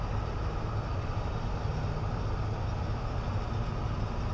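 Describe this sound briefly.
Peterbilt semi truck's diesel engine heard from inside the cab, running steadily in a low, even drone with cab rattle and road noise as the truck creeps along the field.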